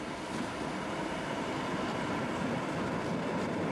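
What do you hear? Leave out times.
Tyne and Wear Metrocar (Class 994) electric train running in along a station platform, its rumble growing louder as it passes.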